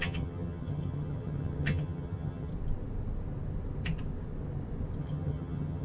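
Computer mouse button clicking faintly: a sharp click about every two seconds with fainter ticks between, as the list randomizer is re-run.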